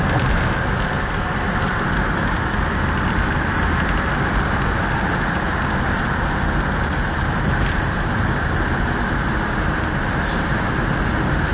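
Steady road and engine noise heard inside a car driving at highway speed. It fades out near the end.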